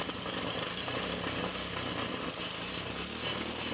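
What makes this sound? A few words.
small engine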